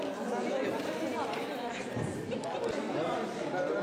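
Chatter of a seated crowd in a large hall: many people talking at once, with overlapping voices.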